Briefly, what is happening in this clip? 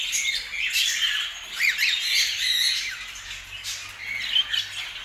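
Caged cockatiels chirping and squawking, many calls overlapping without pause.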